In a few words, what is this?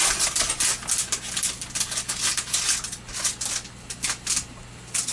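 card pack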